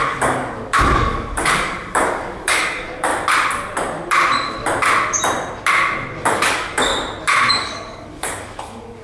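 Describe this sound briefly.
Table tennis rallies.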